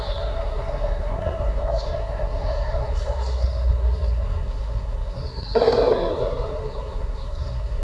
all the mornings of the ... - apr 13 2013 sat